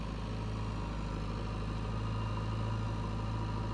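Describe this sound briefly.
A JCB 3DX backhoe loader's diesel engine running steadily throughout.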